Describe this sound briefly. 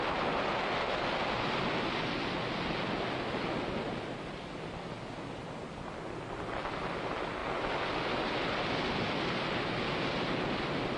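Ocean surf.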